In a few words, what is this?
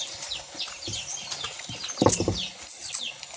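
birds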